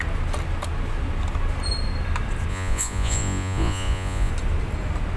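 Scattered small metal clicks and ticks as pliers work on an air compressor piston, a few at a time, with a cluster near the end, over a steady low rumble.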